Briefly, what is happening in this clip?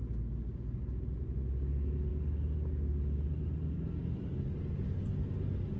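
Scania Irizar Intercentury 12.32 bus's diesel engine heard from inside the cabin, idling steadily while the bus stands still.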